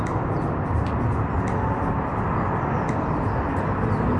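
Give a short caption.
Steady wind noise rumbling on the microphone, with a few faint bird chirps over it.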